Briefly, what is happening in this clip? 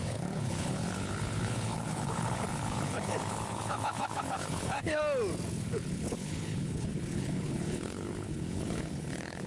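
Trail motorcycles revving hard as they climb a muddy, rutted hill track, with the engine pitch rising and falling repeatedly with the throttle. People's voices are heard at times over the engines.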